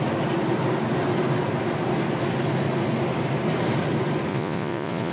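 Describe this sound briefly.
Steady rush of air over a glider in flight, heard from inside the cockpit: a constant, loud noise that does not change.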